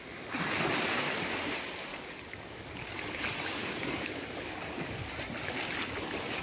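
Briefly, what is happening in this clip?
Black Sea surf breaking and washing over a shallow stony shore.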